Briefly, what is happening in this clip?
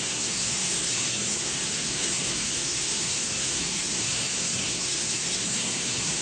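Steady factory machinery noise: an even hiss with a low hum underneath, unchanging throughout.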